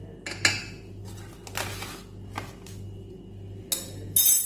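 Metal spoon clinking and scraping against a stainless steel saucepan as spoonfuls of pastry-cream powder are added to milk: a few separate clinks, with the loudest, longer scrape near the end.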